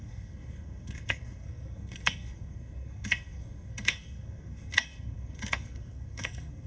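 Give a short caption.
Kitchen knife chopping a green pepper on a cutting board.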